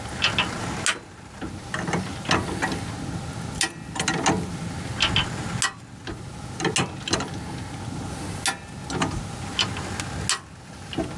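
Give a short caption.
Hi-Lift style farm jack being pumped by its handle to raise a vehicle.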